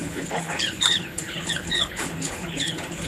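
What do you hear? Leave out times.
Aseel chickens and chicks feeding at a steel bowl.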